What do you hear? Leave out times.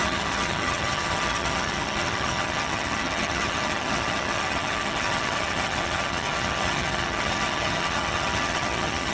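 Roomba robot vacuum running, heard through a phone riding on top of it.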